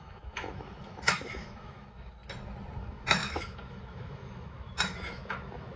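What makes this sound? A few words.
spoon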